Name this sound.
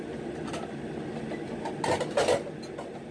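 dishes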